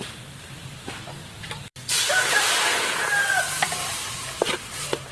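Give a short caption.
A metal spoon scraping and tapping a steel wok as lumps of paste are pushed around.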